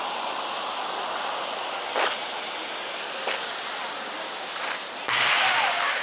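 Electrical pops from a power substation after a transformer failure: a short crack about one and a half seconds in, a smaller click, then a loud crack about four and a half seconds in followed by about a second of fading hiss, typical of arcing. A steady background hiss runs under it.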